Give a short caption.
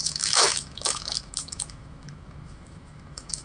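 2021 Bowman Chrome baseball card box and pack wrappers being torn open and handled. The plastic crinkles and rips in short crackly bursts, several times over.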